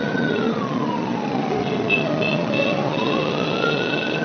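Siren of the convoy's emergency vehicle wailing, its pitch slowly rising and falling twice, over the steady running of a motorcycle engine and road noise.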